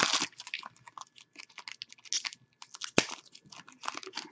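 Foil trading-card pack wrapper being torn open and crinkled by hand, with a dense rustle at the start, then scattered light crackles as it is peeled back from the cards, and one sharp click a little past three seconds in.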